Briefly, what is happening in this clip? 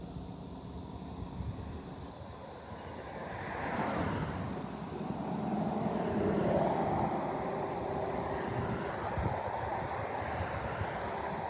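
XPT diesel power car passing.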